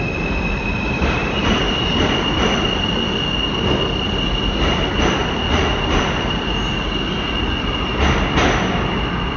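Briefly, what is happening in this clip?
R160 subway train accelerating out of the station.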